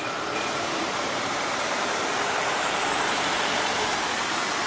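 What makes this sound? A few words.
traffic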